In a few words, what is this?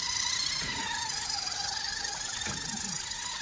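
RC truck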